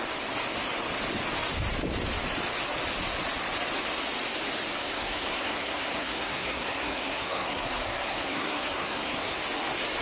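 Steady rain falling on garden foliage, an even hiss throughout, with a brief low thump about one and a half seconds in.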